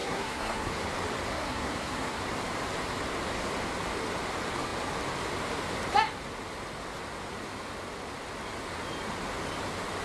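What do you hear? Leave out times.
Steady rush of a shallow river flowing over rocks.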